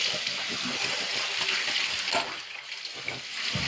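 A steady hiss, thinning about halfway through, with a sharp click a little past two seconds in and a short low thump near the end.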